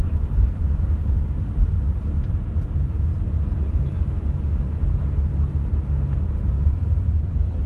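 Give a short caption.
Coach engine and road noise heard inside the cabin while cruising: a steady low rumble.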